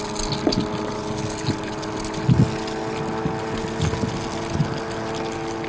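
Eggs poured into hot oil in a non-stick frying pan, sizzling steadily, loudest right as they hit the pan. A silicone spatula stirs them, with a few soft scrapes, over a steady hum.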